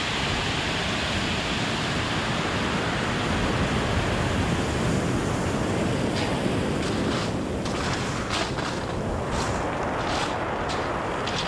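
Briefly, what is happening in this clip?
Ocean surf breaking and washing up a pebble beach in a steady rush, with some wind on the microphone.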